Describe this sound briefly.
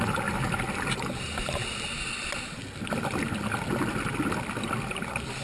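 Scuba diver breathing through a regulator underwater.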